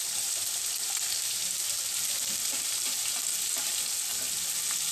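Shredded cabbage, carrot and chopped beans frying in hot oil in a pan: a steady sizzle with scattered faint crackles as the vegetables go in.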